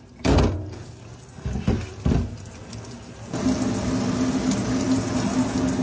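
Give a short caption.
Water from a kitchen-sink pull-down faucet sprays onto a hot ingot mould, quenching the freshly cast metal bar.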